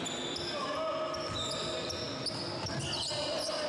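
Basketball game on an indoor court: sneakers squeaking on the hall floor again and again in short high chirps, with the ball bouncing and players' footsteps thudding.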